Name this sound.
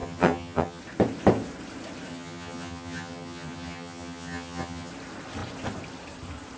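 tap water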